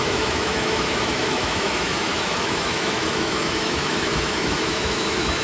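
Electric air pump running steadily, an even rushing hiss with a faint hum, as it inflates a PVC inflatable boat's pontoon tube.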